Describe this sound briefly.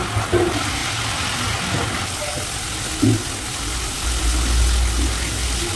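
Wet spice paste sizzling and bubbling in hot mustard oil in a nonstick kadai while it is stir-fried with a wooden spatula, at the stage of frying off the raw smell of the masala.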